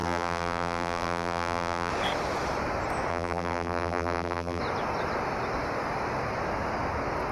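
Mountain torrent rushing over boulders: a steady, even rush of white water.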